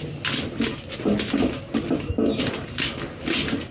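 Damp cassava mash rubbed by hand across a wooden-framed mesh sieve: a rhythmic scraping, about two to three strokes a second, as the mash is sieved before frying into garri.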